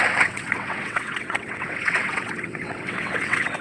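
Footsteps wading through shallow floodwater among grass: repeated splashes and sloshing at an uneven walking pace.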